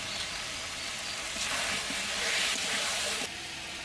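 Marinated chicken pieces sizzling as they fry in a metal pan while being stirred with a spatula. The sizzle grows louder partway through and cuts off suddenly about three and a half seconds in.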